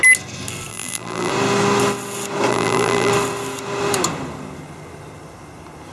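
A keypad beep, then the opened-up Panasonic inverter microwave powers up with its magnetron unplugged. A hum rises to a steady pitch with a hiss over it for about three seconds, the high-voltage output arcing, then winds down as the oven cuts itself off.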